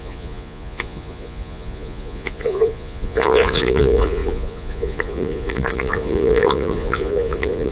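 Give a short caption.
Water heard through a submerged camera: muffled sloshing and gurgling under a steady hum, with scattered small clicks and knocks.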